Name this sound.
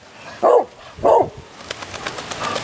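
dog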